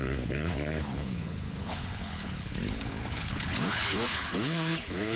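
Dirt bike engines revving through a dirt turn, their pitch rising and falling with the throttle. One bike heads away, then another passes close about four seconds in, revving hard, which is the loudest part.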